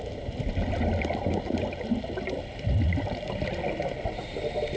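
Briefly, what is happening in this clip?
Muffled underwater rumble and bubbling from air streaming out of Sea Trek diving helmets fed by a surface air hose, heard with the camera underwater. A few faint clicks are scattered through it.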